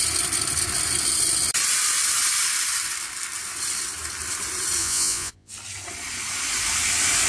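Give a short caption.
Dry basmati rice pouring from a metal bowl into a pot with a steady hiss. After a cut, a hand swishes and rubs the rice in water in an aluminium pot to wash it, with scattered small splashes.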